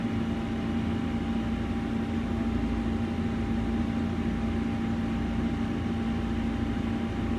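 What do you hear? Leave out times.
Steady mechanical hum with a constant low tone and a fainter higher one, even in level throughout.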